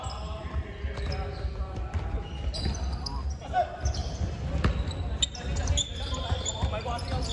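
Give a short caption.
A basketball bouncing on a wooden court during play, with players' voices calling out, echoing in a large sports hall.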